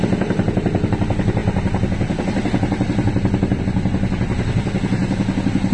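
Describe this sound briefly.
Tandem-rotor Boeing CH-47 Chinook helicopter hovering low, its rotors beating rapidly in a loud, steady din.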